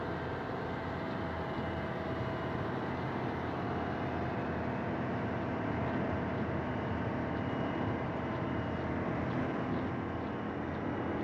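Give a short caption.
Salem 1600 coal auger drilling machine running steadily while it bores into a coal seam: a loud, continuous engine drone with a fixed hum.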